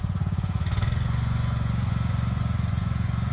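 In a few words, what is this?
tractor engine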